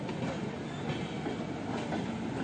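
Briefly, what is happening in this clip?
Passenger coaches of an Indian express train rolling past at slow speed.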